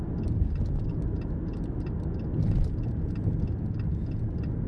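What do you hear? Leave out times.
Car travelling on an interstate highway: a steady low road and engine rumble.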